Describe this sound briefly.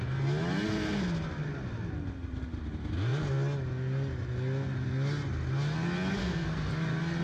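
Snowmobile engine running as the sled rides along at low speed, revving up and easing off again and again.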